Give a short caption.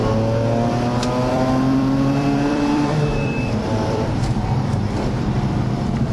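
Mazda RX-8's twin-rotor rotary engine heard from inside the cabin under hard acceleration.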